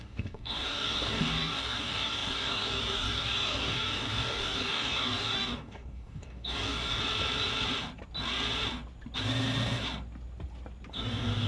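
Electric drive motor of a wheel-mounted autopilot whining as it turns the sailboat's steering wheel, switched on and being tried out. It starts about half a second in and runs for about five seconds, then stops and starts again several times in shorter runs.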